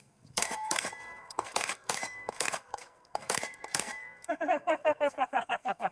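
CZ P09 9mm pistol fired about eight times in quick succession at steel plates, with the ringing clang of the steel targets after the hits.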